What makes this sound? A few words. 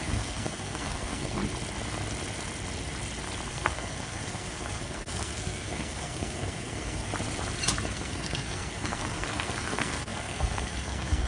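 pot of water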